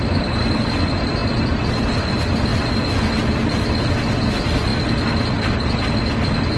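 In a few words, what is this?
machine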